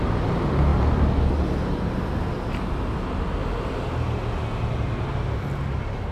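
Steady rush and rumble of passing road traffic, swelling about half a second in and then slowly fading.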